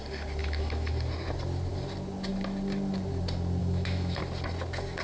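Pages of a paperback picture book being turned and handled: soft paper rustles with light taps and clicks, over a low hum.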